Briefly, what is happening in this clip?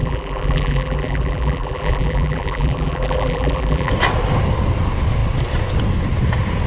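Wind rushing over the microphone of a handlebar-mounted camera on a road bike riding along a tarmac lane: a steady, heavy low rumble.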